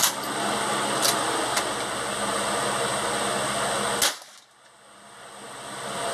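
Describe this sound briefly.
Glenfield Model 20 bolt-action .22 rimfire rifle firing.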